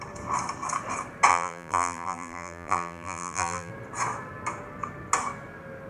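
Metal spatula scraping and clinking against a black kadai as a thick masala paste is stirred, in short irregular strokes about two or three a second.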